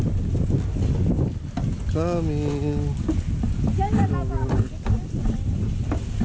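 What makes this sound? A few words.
wind noise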